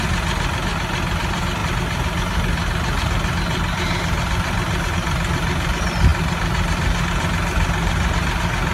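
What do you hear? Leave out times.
Steady low hum of idling engines.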